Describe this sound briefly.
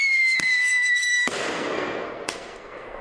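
A Screamshot aerial shell fired from a mortar tube: a sharp launch crack.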